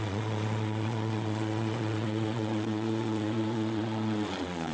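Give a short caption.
DeWalt FlexVolt 60V cordless push mower's electric motor and blade running with a steady hum.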